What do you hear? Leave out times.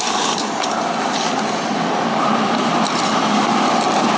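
Steady noise of a road vehicle going by, growing gradually louder throughout, with a few faint light clicks over it.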